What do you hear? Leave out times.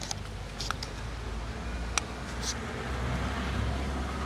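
A cat eating dry kibble from a plastic tub: scattered sharp crunches and clicks.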